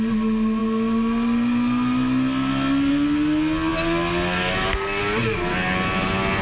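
Sport motorcycle engine heard from an onboard camera, pulling under acceleration with its pitch rising steadily, then an upshift just before five and a half seconds in, with a sharp click shortly before it; wind rush runs underneath.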